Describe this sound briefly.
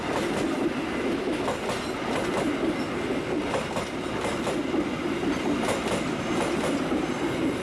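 Passenger coaches of a train rolling past close by, wheels clattering over the rail joints in a steady rumble.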